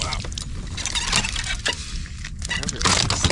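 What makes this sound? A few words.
kayak gear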